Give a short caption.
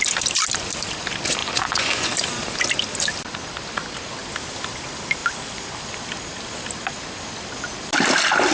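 Water trickling and splashing in shallow pond water as hands scoop it up and let it run out, in irregular bursts.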